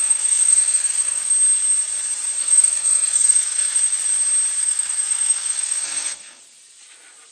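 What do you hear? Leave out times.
A cutting torch hissing steadily as it cuts through thick steel chassis plate, with a thin high whine over the hiss.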